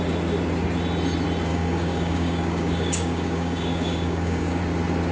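Steady low machine hum, even in level throughout, with one sharp click about three seconds in.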